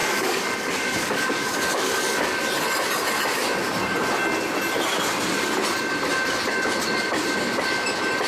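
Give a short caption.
Freight train of loaded tank cars rolling slowly past close by: steel wheels clacking over rail joints with a steady rumble, and a thin, steady high whine running underneath.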